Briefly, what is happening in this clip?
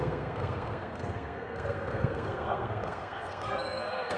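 Basketballs bouncing on a hardwood gym floor during a three-point shooting drill, a series of sharp knocks ringing in the reverberant hall, with indistinct voices under them.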